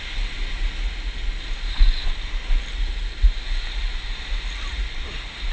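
Wind buffeting the camera microphone in uneven low gusts, over the steady hiss of surf washing over lava rocks.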